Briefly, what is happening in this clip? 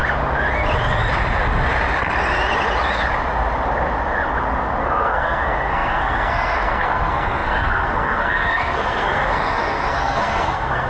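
Radio-controlled motocross bike's motor whining as it laps a dirt track, its pitch rising and falling with the throttle through corners and jumps.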